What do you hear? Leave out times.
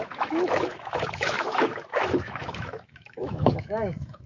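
Sea water slapping irregularly against the hull of a small outrigger fishing boat on choppy water.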